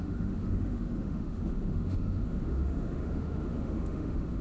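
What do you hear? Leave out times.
Pickup truck's engine and road noise heard inside the cab while driving: a steady low rumble, with a few faint ticks.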